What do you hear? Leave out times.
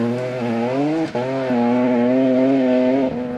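Rally car engines at full throttle on gravel stages.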